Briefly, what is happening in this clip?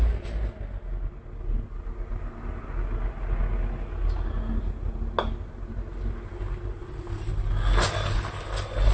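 Golf balls being putted along a carpet putting mat laid on a tatami floor.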